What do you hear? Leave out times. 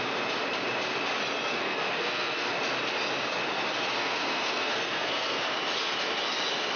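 R62 subway train pulling into the station: a steady rumble of wheels on rail.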